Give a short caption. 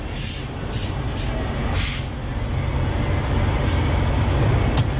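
A heavy truck's diesel engine idling steadily.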